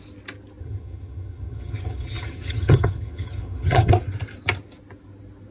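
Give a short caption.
Hard parts of a Makita HR2450 rotary hammer knocking and clicking as it is taken apart by hand. There are a few separate sharp knocks.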